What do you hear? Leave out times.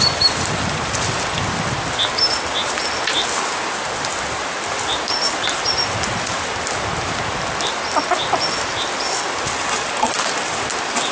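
A flock of chickens feeding from a wooden tray: occasional quiet clucks over many sharp taps of beaks pecking food off the wood. Short high chirps recur in small groups throughout.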